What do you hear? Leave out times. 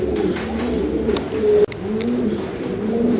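Buchón Jiennense pouter pigeons cooing, many birds at once in a continuous, low, overlapping warble.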